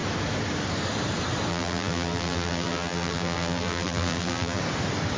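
Loud, steady rush of a muddy flood torrent pouring down a hillside.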